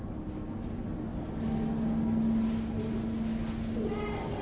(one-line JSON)
{"title": "sirény Praha, Česká republika - Sirény ve Veletržním paláci", "date": "2014-11-13 12:01:00", "description": "Regularly 1st wednesday every Month you can hear the sirens air raid test at noon thi stime recorded on the top floor of the Trade Fair Palace National Gallery in Prague", "latitude": "50.10", "longitude": "14.43", "altitude": "213", "timezone": "Europe/Prague"}